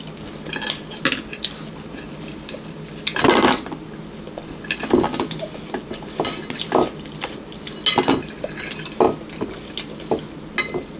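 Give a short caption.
Forks clicking and scraping against bowls as people eat, among them a green plastic bowl.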